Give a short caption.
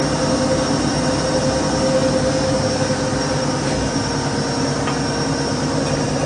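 Siemens 6127 front-loading washing machine spinning at high speed on the easy-care programme: motor and drum give a steady whine. The machine shakes somewhat because it has not regained its stability since it was moved and re-levelled.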